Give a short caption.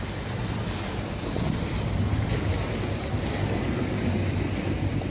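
A water bus engine drones steadily under the rush of water and wind buffeting the microphone.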